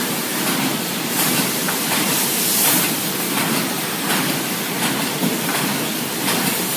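Pocket handkerchief-tissue packing machines running, a steady mechanical din with regular clacking strokes. The workers put the noise down to a cam worn by over two millimetres, so that its part swings a lot.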